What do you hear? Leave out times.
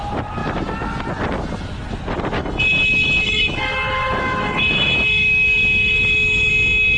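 Wind buffeting the microphone and road noise from riding a Sur-Ron electric dirt bike at speed.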